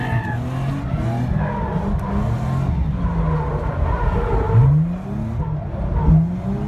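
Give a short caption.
Drift cars sliding in tandem: engines revved up and down over and over as the drivers work the throttle, with tyres squealing through the slides.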